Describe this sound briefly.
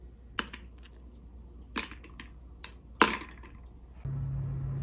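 Four sharp clinks of ice cubes dropping into a ceramic mug of iced latte, the last the loudest.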